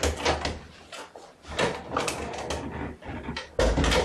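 A run of clicks, knocks and rattles from objects being handled, with a heavier thump about three and a half seconds in.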